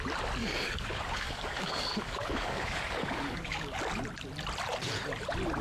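Pond water splashing and sloshing as people swim, with irregular splashes.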